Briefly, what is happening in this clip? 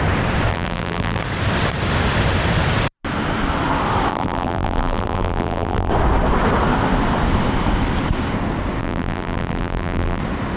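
Steady rushing of river water flowing through a concrete channel and spilling over a low weir, heard in several cut-together stretches.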